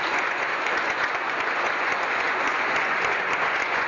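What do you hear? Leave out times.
Audience applauding.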